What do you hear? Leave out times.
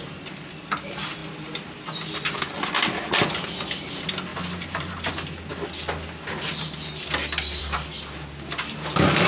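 Persian kittens playing right at the phone: scattered knocks and scuffs as they paw and bump it.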